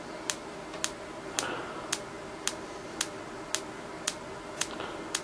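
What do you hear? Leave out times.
Xenon flash tube in a high-voltage photoflash circuit, triggered by an SCR from a unijunction oscillator, firing with a sharp tick at each flash.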